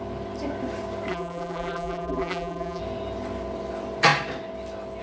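Steady hum of several constant tones, with one sharp knock about four seconds in.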